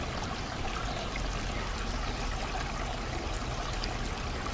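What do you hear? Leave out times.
Running water trickling steadily, an even, unbroken rush.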